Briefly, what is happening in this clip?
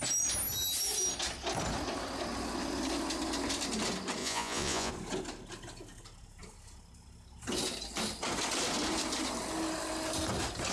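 Mack LE garbage truck with an Amrep automated side-loader body working a curbside pickup. Its air brakes hiss, its diesel engine runs, and its hydraulic arm lifts and empties a wheeled trash cart in loud, noisy stretches.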